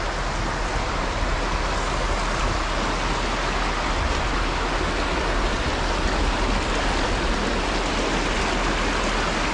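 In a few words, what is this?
stream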